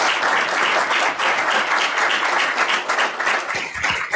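A small audience applauding at the end of a talk: many hands clapping at once, thinning out near the end.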